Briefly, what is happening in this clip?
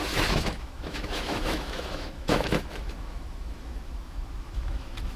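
Old newspaper rustling in short bursts as it is handled.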